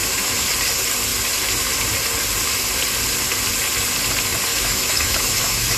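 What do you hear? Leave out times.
Soffritto of spring onions, raisins and pine nuts frying gently in olive oil in a steel pot: a soft, steady sizzle.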